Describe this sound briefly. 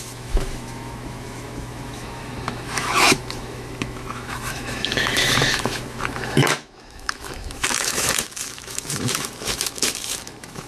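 Plastic shrink wrap on a sealed trading-card box being slit with a pen and torn off, in short irregular rips and crinkles.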